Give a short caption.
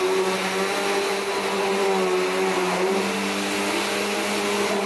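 2005 Bissell CleanView Revolution Deluxe upright vacuum cleaner running steadily while it is pushed back and forth over a rug, its motor hum wavering slightly in pitch with each stroke.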